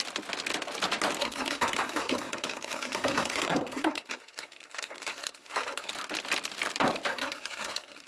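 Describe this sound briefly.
Hail and heavy rain pelting a vehicle's roof and glass: a dense, steady patter with frequent sharp knocks from larger hailstones striking.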